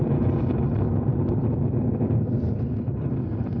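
Ariane 5 ES rocket's launch noise during its climb, a steady low rumble from the two solid rocket boosters and the core stage firing about half a minute after liftoff.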